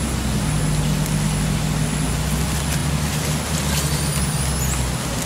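Forest ambience: a few faint clicks and rustles of leaves and twigs as red colobus monkeys move and feed in the undergrowth. Under them is a steady high-pitched whine and a low hum that stops about five seconds in.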